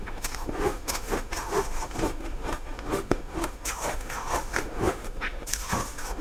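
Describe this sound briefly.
Close-miked biting and chewing of crumb-coated sweet cake pieces: a constant fine crackle and crunch over a soft, rhythmic chew.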